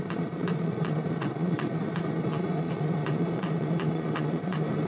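Webasto diesel coolant heater running just after lighting: a steady hum from its combustion air fan with sharp ticking about three times a second.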